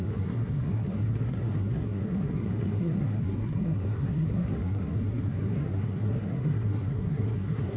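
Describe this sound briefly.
Steady cabin noise inside an Embraer 190 climbing out after takeoff: a deep, even roar of airflow and the jet's CF34 turbofan engines, with a faint high steady whine above it.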